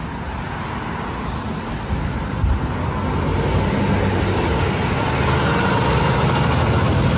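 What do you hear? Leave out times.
Street traffic: a car driving past.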